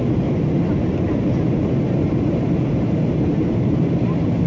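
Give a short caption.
Airliner cabin noise at a passenger window on the approach: the steady low rumble of the jet engines and airflow, with a constant hum.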